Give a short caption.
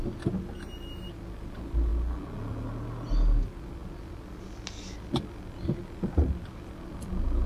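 Car heard from inside the cabin, its engine running at low speed while it makes a three-point turn.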